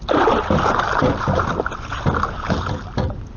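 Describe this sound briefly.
Small muskellunge thrashing in a landing net at the water's surface.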